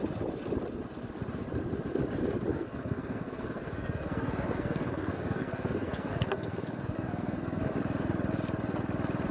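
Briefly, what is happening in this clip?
A vehicle's engine running steadily while riding along a bumpy dirt track, with road and wind noise and a few short knocks.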